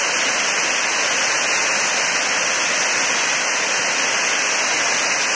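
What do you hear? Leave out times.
Sombrun waterfall's water falling and rushing steadily, at its lower dry-season flow.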